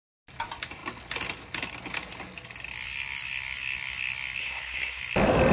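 Bicycle freewheel ratchet clicking as a wheel spins: scattered clicks that speed up into a steady, fast buzz of ticks. Near the end it gives way suddenly to louder outdoor noise.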